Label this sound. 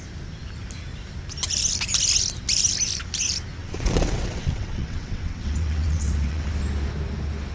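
starling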